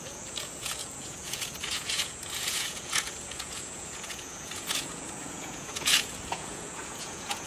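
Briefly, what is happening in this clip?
Insects buzzing in a steady high-pitched chorus, with scattered sharp clicks and rustles on top.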